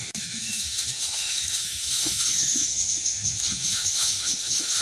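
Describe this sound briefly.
Outdoor forest ambience: a high-pitched, rapidly pulsed trill comes and goes several times over a steady background.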